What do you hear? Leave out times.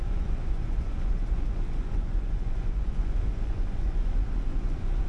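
Semi truck's diesel engine idling, heard from inside the cab as a steady low rumble.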